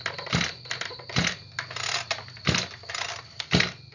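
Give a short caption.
Spring-assisted recoil starter of a Maruyama BigM BC300RS-1 30 cc two-stroke brushcutter being pulled over and over.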